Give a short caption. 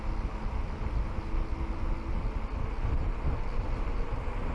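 Wind buffeting the microphone of a handlebar camera on a bicycle riding downhill at speed, with a steady low hum from the moving bike that wavers slightly in pitch and fades in and out.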